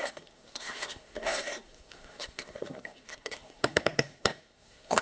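A metal spoon stirring and scraping in a small saucepan of stock, shallots and bacon. About four seconds in comes a quick run of sharp clicks, metal on metal, with one more click near the end.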